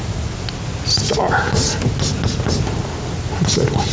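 Chalk writing on a blackboard: short taps and scratchy strokes, starting about a second in.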